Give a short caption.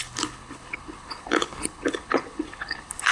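Close-miked chewing and crunching of roasted pigeon and rice, with many irregular sharp mouth clicks and crackles.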